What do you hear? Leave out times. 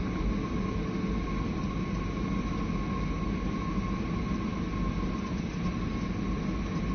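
Jet airliner cabin noise during the descent to landing: a steady roar of engines and airflow with a high whine that drifts slightly lower over the stretch.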